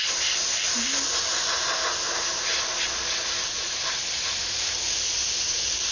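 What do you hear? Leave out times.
Airbrush hissing steadily as it sprays paint onto a plastic model hull.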